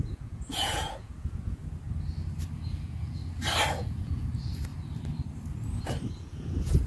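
A man's heavy breathing as he catches his breath after a hard set: a few short, sharp exhales a couple of seconds apart, over a low rumble of wind on the microphone.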